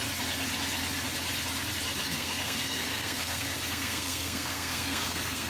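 Water running steadily from a hose, a constant rushing hiss.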